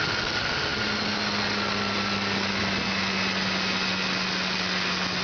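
Small piston engine of a homemade single-seat helicopter running steadily with its main rotor turning. About half a second in, a steady low hum sets in on top of the loud engine noise and holds.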